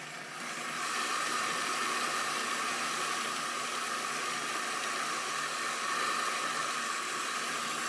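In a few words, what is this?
rice mill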